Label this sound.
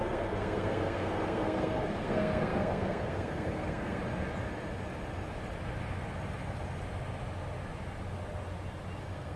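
vehicle horn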